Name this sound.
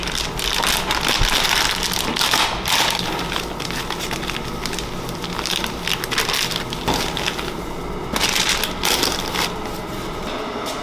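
plastic bag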